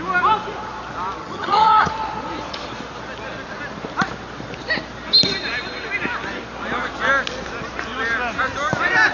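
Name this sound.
football match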